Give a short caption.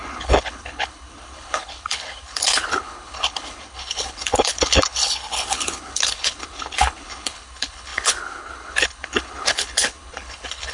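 Paper and card pieces handled by hand on a journal page: irregular small clicks, taps and rustles as the cut-outs are moved and tucked into place.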